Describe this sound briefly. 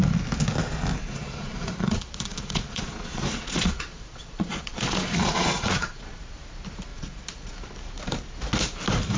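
Cardboard box being cut open: a knife slitting the packing tape in scraping strokes, among irregular clicks and knocks on the box.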